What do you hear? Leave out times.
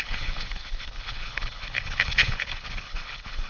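A mountain bike ridden over a bumpy dirt trail: the tyres run on the dirt while the bike rattles with irregular clicks and knocks, heard through a chest-mounted action camera with a low wind rumble.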